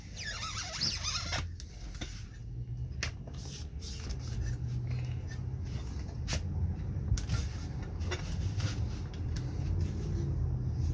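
Lexan window pane being worked into a rubber gasket in a Humvee door window frame: scattered scrapes, rubs and light knocks, with a low steady hum underneath.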